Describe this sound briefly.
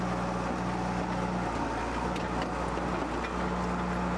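John Deere 450G crawler dozer's diesel engine running steadily under load as the blade pushes dirt, with small shifts in the engine note a couple of times.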